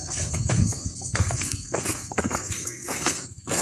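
Hiker's footsteps on a dirt trail, about two steps a second, over a steady high hiss.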